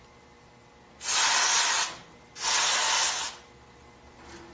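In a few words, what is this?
aerosol spray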